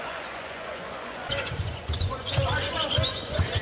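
Crowd murmur in a basketball arena. From about one and a half seconds in, a basketball is dribbled on the hardwood court in a string of short low bounces.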